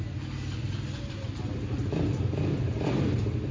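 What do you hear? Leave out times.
Motorcycle engines running at the curb.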